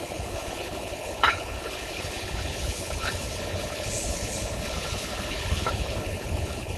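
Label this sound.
engine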